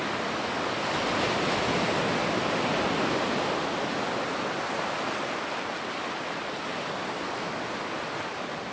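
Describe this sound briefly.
Ocean surf: waves washing in as a continuous rushing sound.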